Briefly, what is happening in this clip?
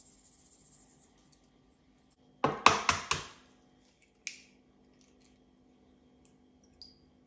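Cookware clattering.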